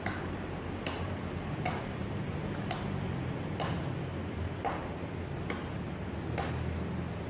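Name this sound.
ticking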